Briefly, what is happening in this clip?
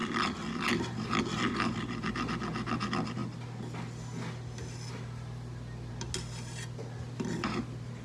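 A slotted spatula scraping and rubbing across a frying pan, spreading melted butter.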